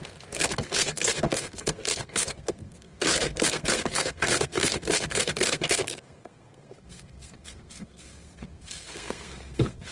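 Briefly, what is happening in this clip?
Hands squeezing, stretching and pressing slime.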